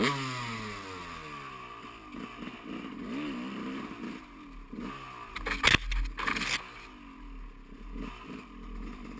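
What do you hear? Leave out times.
Dirt bike engine revving up and falling back over and over as the rider works the throttle and gears on rough single-track. Several loud knocks and rattles break in as the bike bangs over bumps.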